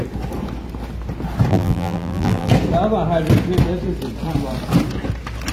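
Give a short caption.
People talking over cardboard boxes being cut open and handled, with scattered short knocks and scrapes from the cardboard.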